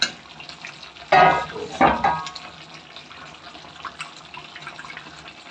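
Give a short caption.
Chicken cooking in a metal karahi on a gas burner, a steady crackling hiss, while a metal spoon stirs and knocks against the pan.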